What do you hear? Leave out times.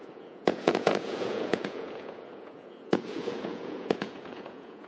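Consumer fireworks cake of 30 mm shots firing in rapid succession.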